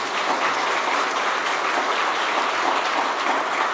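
A congregation applauding: a steady, fairly soft patter of many hands clapping, easing off slightly near the end.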